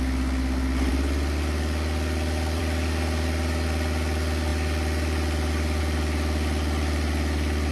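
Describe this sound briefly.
Engine running steadily while driving a deck-wash water pump that blasts seed oysters off a workboat's deck.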